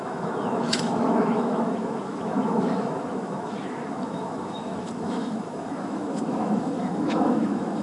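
Steady outdoor background rumble that rises and falls, with a sharp click about half a second in.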